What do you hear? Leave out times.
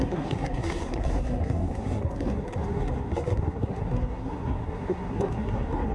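Hurricane-force wind and driving rain: a loud, steady heavy rush of wind buffeting the microphone, with scattered sharp ticks of rain and spray striking.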